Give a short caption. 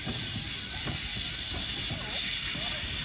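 Saddle-tank steam locomotive moving off with its cylinder drain cocks open: loud steam hissing that pulses with the engine's beats.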